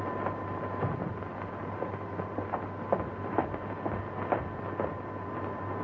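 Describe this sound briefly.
Steady electrical machine hum with a thin high whine and occasional clicks.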